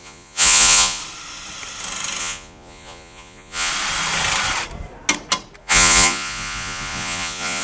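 Cordless impact wrench driving bolts into the aluminium crankcase of a Mercedes-AMG M139 four-cylinder engine: two short loud bursts, the first about half a second in and the second about six seconds in, with quieter spells of the tool running between and after them.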